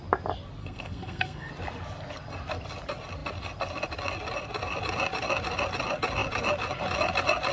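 Wooden pestle grinding and stirring a wet chili, garlic and fish-sauce paste in a wooden mortar: a continuous rasping rub of wood on wood that grows louder, after a couple of light knocks near the start.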